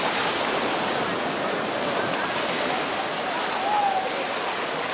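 Indistinct voices of people talking over a steady rushing background noise, with one brief pitched call about four seconds in.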